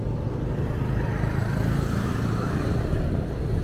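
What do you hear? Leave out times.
Steady low rumble of riding a vehicle through city traffic: engine, road and wind noise, with other vehicles passing.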